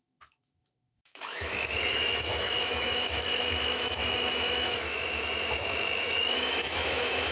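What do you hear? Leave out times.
Moulinex electric hand mixer beating raw eggs in a bowl.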